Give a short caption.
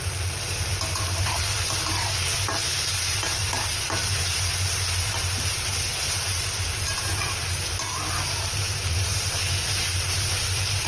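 Shrimp frying in bubbling oil in a pan: a steady sizzle, with scattered clicks and scrapes from a metal spatula stirring them.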